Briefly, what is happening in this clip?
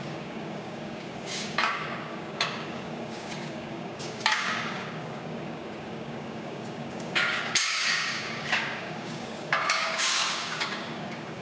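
Welder tack-welding a steel-tube gantry.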